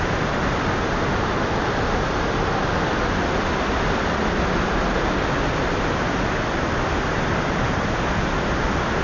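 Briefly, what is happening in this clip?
Whitewater river rushing steadily, a dense even hiss of falling and churning water.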